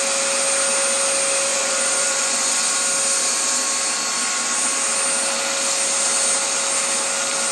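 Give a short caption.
VonHaus 1200W cyclonic bagless cylinder vacuum cleaner running steadily: an even rush of airflow with a steady motor whine.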